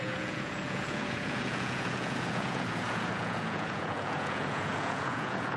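Ford Ranger pickup truck driving on a gravel road: its engine running and its tyres crunching over the gravel in a steady noise.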